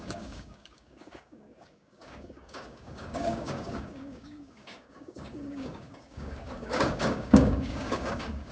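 A dove cooing a few low notes, with knocks and rustling from hands working inside a wooden rabbit hutch. The loudest sound is a sharp knock about seven and a half seconds in.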